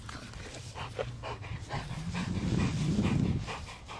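Black German Shepherd's quick sniffing and panting breaths, many short strokes in a row, as it noses around for a hidden ball. A louder, lower sound lasting about a second comes a little past halfway.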